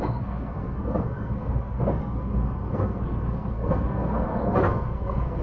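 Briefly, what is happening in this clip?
A JR 223-5000 series electric train running at speed, heard from inside the car.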